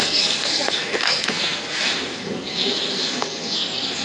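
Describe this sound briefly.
Outdoor waterside ambience with small birds chirping, and a few sharp clicks scattered through it.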